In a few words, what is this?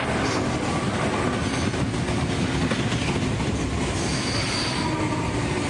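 train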